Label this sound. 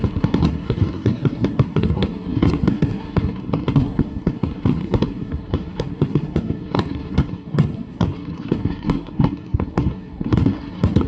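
fireworks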